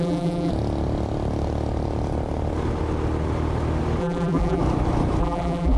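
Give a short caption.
Trailmaster Hurricane 200X mini bike's single-cylinder four-stroke engine running while riding, its note rising and falling as the throttle is worked.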